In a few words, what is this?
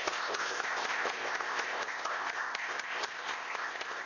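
applause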